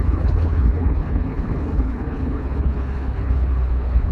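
Mazda Miata driving with the top down: steady low engine and road rumble. Near the end, loud wind buffeting on the microphone.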